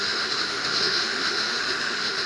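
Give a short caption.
Go-kart engine running at racing speed, heard from a camera mounted on the kart, a high-pitched whine that swells and fades as the kart works through the corners.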